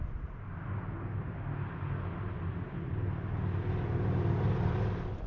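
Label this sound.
vehicle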